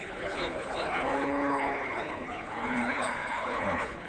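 A cow mooing: one long moo beginning about a second in, then a shorter, lower moo about three seconds in.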